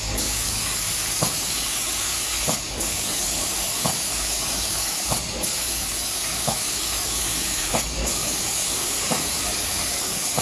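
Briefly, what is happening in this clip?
Air spray guns of an automatic spray-painting machine hissing steadily as they spray paint onto MDF cabinet doors.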